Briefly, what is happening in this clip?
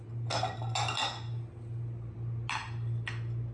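White ceramic plate and bowl clinking as they are set down and settled.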